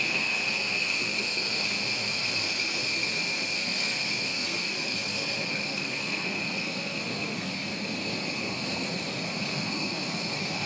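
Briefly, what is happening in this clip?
B-1B Lancer's General Electric F101 turbofan engines running on the ground: a steady rushing jet noise with a high, even two-toned whine on top.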